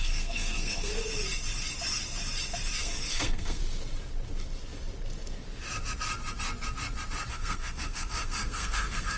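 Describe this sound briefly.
Steel wool scrubbing the corroded brass body of an old kerosene lamp: a steady, fast scratchy rubbing of many short strokes, scouring off rust and corrosion.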